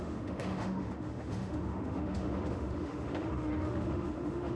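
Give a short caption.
Wheels of a wooden bar cart rolling over a hard floor, a steady rumble with a few light clicks and rattles.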